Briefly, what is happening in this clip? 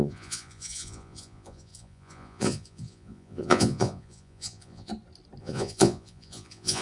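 Irregular small clicks, scrapes and metallic rattles of hands working a light switch, a screwdriver and copper wires at a metal electrical box, as the black wires are fastened to the switch terminals.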